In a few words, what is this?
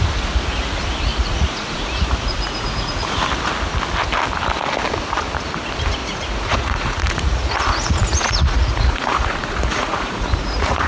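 birds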